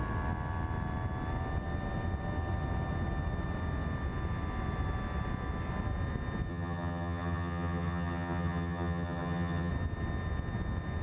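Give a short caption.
Radio-controlled model aircraft's motors and propellers running steadily, heard from the onboard camera with wind noise underneath.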